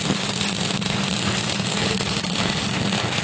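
Stick welding arc burning steadily on steel plate: a continuous crackling sizzle with a steady low hum beneath it.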